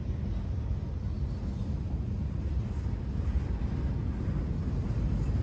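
Freight train cars, tank cars and then boxcars, rolling past close by: a loud, steady rumble of steel wheels on the rails.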